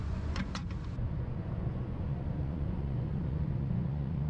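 Steady low rumble of nearby road traffic, vehicle engines running, with a few brief sharp clicks about half a second to a second in.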